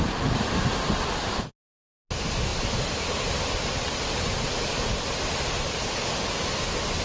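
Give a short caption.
Waterfall in full monsoon flow pouring down a steep rock face: a steady, loud rush of falling water.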